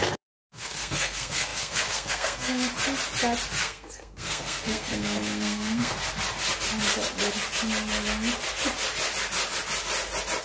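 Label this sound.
scrubbing brush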